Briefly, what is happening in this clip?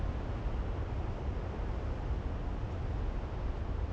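Målselvfossen, a large river waterfall, rushing steadily: a constant heavy rush of falling water, heaviest in a deep low rumble.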